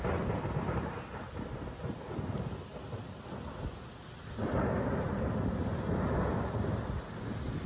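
Heavy rainstorm: a steady downpour with a loud low rumble that swells about four and a half seconds in and holds.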